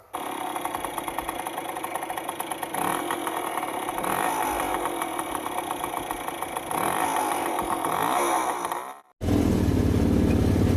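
Small 125cc scooter engine running with a rapid firing pulse, its pitch rising and falling several times as it is revved. After a brief gap near the end, a steadier, louder engine note follows.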